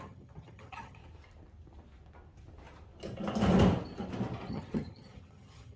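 Rustling and light knocks of a person moving about close to the microphone, with one louder brush of clothing about three seconds in; the miter saw is not running.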